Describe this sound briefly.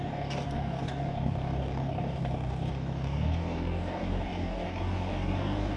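Compact tractor's diesel engine running under loader work, its pitch shifting up and down several times as the hydraulics lift with a log grapple.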